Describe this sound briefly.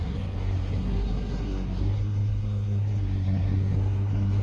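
Komatsu D30P bulldozer's diesel engine working under load while pushing soil, its note rising and falling repeatedly as each push is made.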